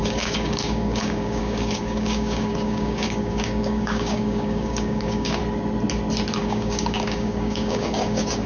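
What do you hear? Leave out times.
Clear plastic freeze-pop sleeve crinkling in the hands while the ice is sucked and bitten, in scattered small clicks and crackles over a steady low hum.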